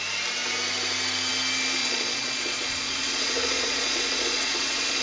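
Electric hand mixer spinning up and then running steadily, its beaters whisking cake batter in a plastic bowl.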